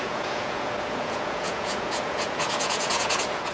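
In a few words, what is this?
pen on paper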